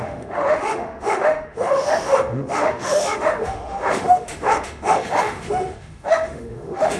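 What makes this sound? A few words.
dog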